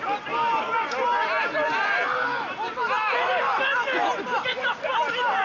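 Several men's voices shouting and calling over one another, with no single voice clear, mixed with crowd chatter.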